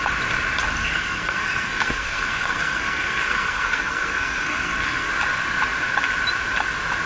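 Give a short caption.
A horse's shod hooves clopping on a tarmac road at a walk, a steady run of light clicks. Under them runs a steady high hum and a low rumble of wind on the microphone.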